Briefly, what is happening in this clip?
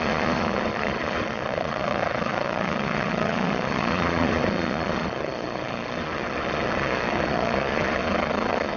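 Agusta A109S Grand twin-turboshaft helicopter hovering low and touching down. The main rotor and turbines run steadily throughout, with a constant high turbine whine over the rotor noise.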